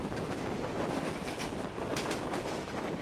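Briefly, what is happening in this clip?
Wind buffeting a microphone held out of the window of a moving passenger train, over the running noise of the coaches on the rails.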